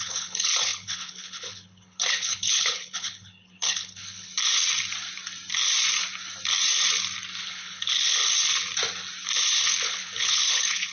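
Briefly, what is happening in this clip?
Dry-roasted sambar spices (coriander seeds and dried red chillies) are being poured and scraped from a plate into an empty stainless steel mixer-grinder jar. The seeds patter and rattle against the metal in a dozen or so uneven short bursts.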